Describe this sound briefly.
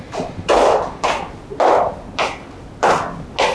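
Footsteps of hard-soled shoes on a hard floor.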